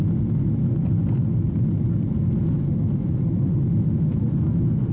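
Airliner cabin noise in flight: the steady low drone of the jet engines and airflow heard through the fuselage, unchanging throughout.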